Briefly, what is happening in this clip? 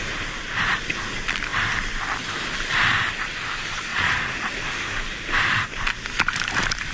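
Seawater sloshing and splashing right at a water-level microphone as a surfboard is paddled through shallow whitewater, over the steady noise of breaking surf.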